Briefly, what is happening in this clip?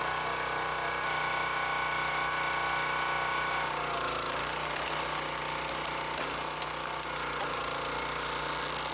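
Small gas engine of a hydraulic log splitter running steadily, with its sound shifting a few times as the ram is worked, pushing ash rounds through a four-way splitting wedge and drawing back.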